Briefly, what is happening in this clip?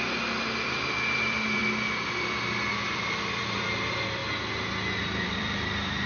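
Honda Civic Type R's turbocharged 2.0-litre four-cylinder running through an Armytrix exhaust on a chassis dyno.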